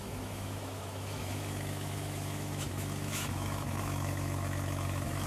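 BMW N55 3.0-litre turbocharged inline-six idling, heard at the exhaust tailpipe, with an intermittent misfire: a little stumble in the exhaust note from a misfiring cylinder. It grows slowly louder.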